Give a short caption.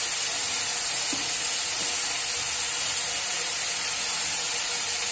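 Chopped tomatoes, onions and green chillies frying in hot mustard oil in a pan, sizzling with a steady hiss.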